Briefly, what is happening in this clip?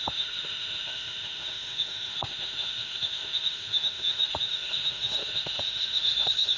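A steady, high-pitched night chorus of calling creatures.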